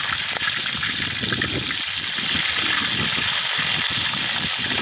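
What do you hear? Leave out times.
Trout pieces sizzling and frying on a sac, a round iron griddle over a wood fire: a steady hiss, with heavier low rumbles that come and go over it.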